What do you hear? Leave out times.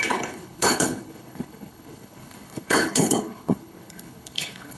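Eggs being cracked on the rim of a ceramic bowl: a few sharp knocks, each with a brief ring, spread through with smaller clicks of shell between them.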